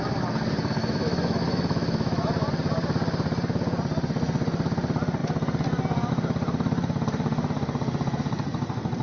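Cruiser motorcycle engines running at low revs as the bikes roll off slowly, a steady, fast-pulsing low engine rumble.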